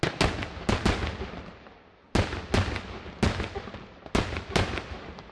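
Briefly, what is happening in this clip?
Daytime aerial fireworks shells bursting in loud, sharp bangs, each trailing off in echo.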